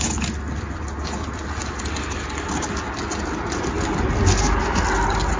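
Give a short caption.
Several guinea pigs chewing and tearing leafy greens: many small, irregular crunches and clicks of nibbling.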